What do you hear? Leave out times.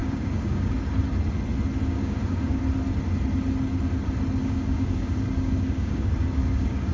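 Pickup truck driving, heard from inside the cab: a steady low rumble of engine and road noise with a droning hum over it.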